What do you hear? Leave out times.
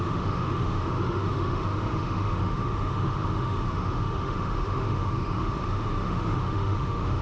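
Steady rush of air around the cockpit and canopy of a DG-303 sailplane in gliding flight, with a low rumble underneath.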